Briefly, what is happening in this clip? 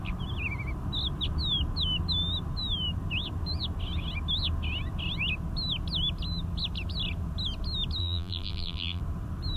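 Crested lark singing a long, nearly unbroken run of quick high notes, many sweeping steeply down in pitch.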